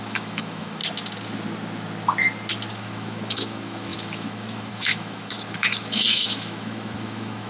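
Small beads clicking against each other and the dish as they are picked up and strung: a dozen or so light ticks, with a quick rattle about six seconds in, over a steady low hum.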